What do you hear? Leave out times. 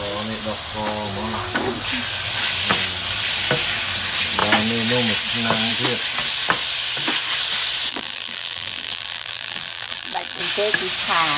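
Sliced meat sizzling as it is stir-fried in a frying pan, stirred and scraped with a wooden spatula, with sharp taps of the spatula on the pan in the later part.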